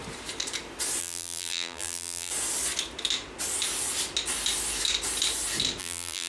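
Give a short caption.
A few sharp clicks.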